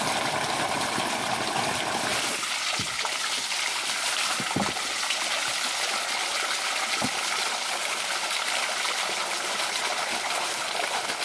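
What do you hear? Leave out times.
Water rushing steadily, as from the stream that feeds a water-powered hammer.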